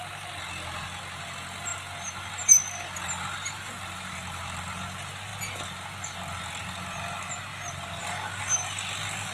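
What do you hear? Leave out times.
Diesel farm tractor engine running steadily as it pulls a disc plough through the soil.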